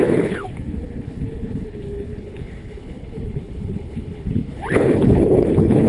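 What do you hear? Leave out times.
Wind rushing and buffeting over the camera microphone of a paraglider in flight.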